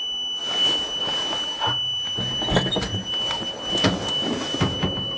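A steady high-pitched whine comes on with the ignition and holds unchanged, taken for the dump truck's electric fuel pump switching on and running. A few short rustling noises sound over it.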